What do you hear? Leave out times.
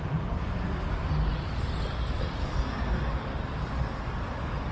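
City street ambience: a steady low traffic rumble with people talking.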